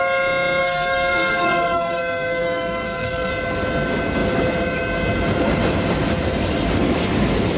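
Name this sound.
freight train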